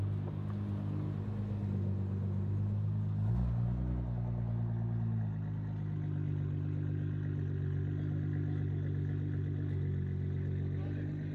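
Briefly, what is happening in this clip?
Nissan GT-R R35 twin-turbo V6 engines running at low revs with a steady, deep exhaust drone.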